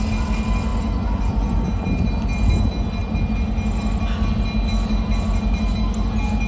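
EMD GP9R diesel locomotive approaching slowly with a train of tank cars, its 16-cylinder EMD 567 diesel engine running with a steady low rumble that grows a little louder as it nears.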